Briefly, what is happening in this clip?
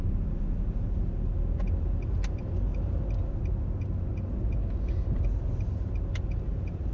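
Car engine and road noise heard from inside the cabin while driving: a steady low rumble.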